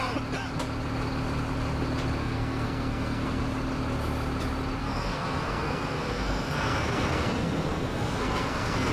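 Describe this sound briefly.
City bus diesel engine idling with a steady hum and a couple of clicks.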